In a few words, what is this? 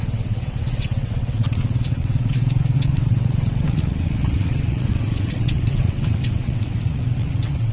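frying oil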